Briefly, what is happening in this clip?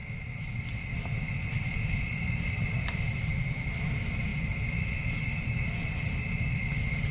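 Night-time insect chorus: steady, unbroken trilling at two pitches, one high and one very high, over a low rumble.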